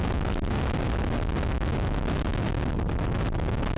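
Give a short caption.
Loud, steady wind rush buffeting the microphone on a motorcycle at road speed, with the motorcycle's engine and road noise rumbling underneath.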